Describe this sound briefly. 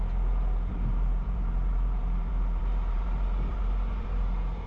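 Tractor engine running steadily.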